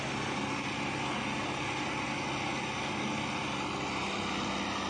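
Heavy diesel engine of a hydra crane working a lift, running hard at steady high revs, easing off near the end.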